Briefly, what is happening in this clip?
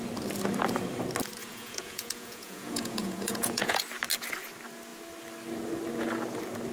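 Small hand tools clicking and tapping against an opened tablet's frame and circuit board: scattered sharp clicks, several in quick clusters, over a faint steady hum.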